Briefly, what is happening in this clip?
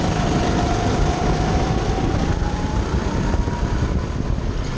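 Go-kart engine heard from on board, over a steady loud rush of noise.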